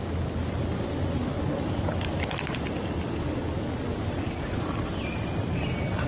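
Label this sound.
pouring water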